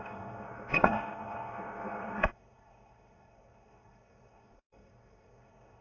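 Steady background hiss with a few sharp clicks as a sewer inspection camera's push cable is fed down the pipe. The sound cuts out abruptly about two seconds in.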